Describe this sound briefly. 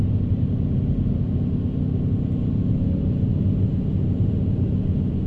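Hydraulic excavator's diesel engine running steadily, heard from inside the operator's cab while the boom and bucket are held still.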